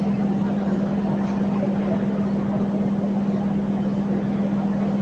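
A steady low hum over a faint hiss, with the hum cutting out for a moment near the end.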